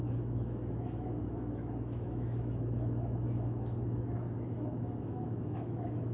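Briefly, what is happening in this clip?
Fingers squishing and picking through wet vegetables in a stainless steel bowl, with scattered small clicks, over a steady low hum.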